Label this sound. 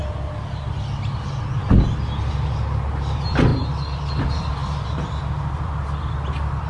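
car door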